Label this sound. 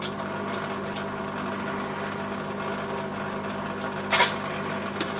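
water pump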